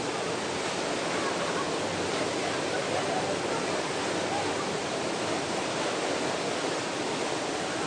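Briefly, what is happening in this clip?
Steady rush of water pouring over a concrete weir on a stream, with faint voices of people talking in the background.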